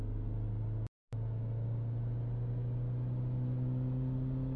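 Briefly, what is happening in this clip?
Mini Cooper R56 1.6 naturally aspirated four-cylinder petrol engine at full throttle in a single long dyno pull after a stage 1 remap. Its pitch rises slowly and steadily.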